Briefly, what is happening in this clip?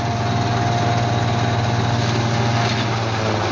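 Tractor-driven silage cutter chopping green corn stalks, with the Fiat 480 tractor's diesel engine running steadily. Its pitch sags and recovers several times as bundles of stalks are fed in, and a rushing, clattering noise comes from the cutter blowing out the chopped fodder.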